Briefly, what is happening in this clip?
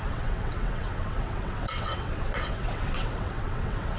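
Metal fork and spoon clinking and scraping against a ceramic bowl as fried instant noodles are twirled, with wet slurping and chewing between the clinks. The sharpest clink.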